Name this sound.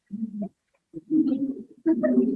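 laughter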